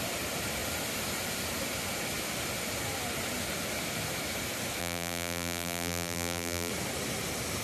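Steady rush of the Kravica waterfalls, an even wash of falling water with no breaks.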